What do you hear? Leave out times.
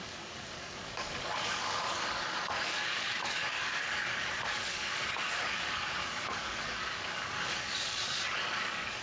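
Chicken, broccoli and yellow pepper sizzling in a hot wok as a wooden spoon stirs and scrapes them.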